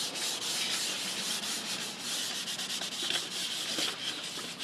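Fingers rubbing masking tape down onto foam core board, a continuous scratchy rubbing that eases off near the end.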